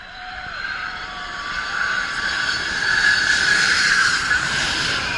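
Boeing 747 jet engines passing low overhead on final approach: a jet roar with a high whine that builds steadily, is loudest about three to five seconds in, then eases slightly.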